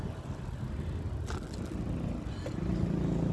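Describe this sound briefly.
Road traffic heard from a moving bicycle: car engines and tyre noise as a continuous rumble, swelling early on and easing later.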